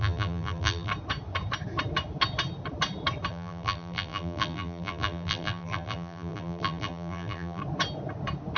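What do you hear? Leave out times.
Empty 45 lb barbell being benched for fast, continuous reps.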